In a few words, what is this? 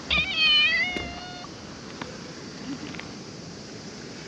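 cat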